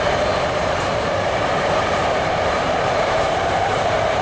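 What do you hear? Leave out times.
BART Fleet of the Future car pulling out of a station and accelerating in a tunnel.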